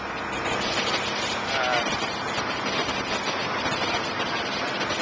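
Motorboat running at speed: a steady rush of engine noise and churning water from the wake.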